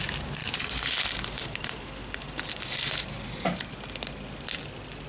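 Small plastic packets of diamond-painting resin drills crinkling as they are handled, in irregular clusters of crackles, busiest in the first second and again about three seconds in.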